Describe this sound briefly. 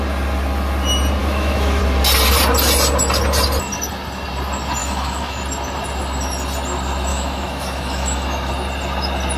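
Diesel engines of heavy earthmoving machinery, a bulldozer and a dump truck, running with a steady low drone.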